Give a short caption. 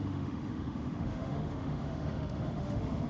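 Local bus in motion, heard from inside the cabin.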